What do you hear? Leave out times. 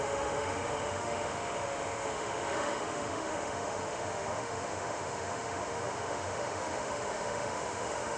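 CNC milling machine running, its spindle turning a milling cutter through a plastic block held in a vice: a steady machine hum with several constant tones.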